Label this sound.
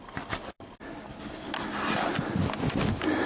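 footsteps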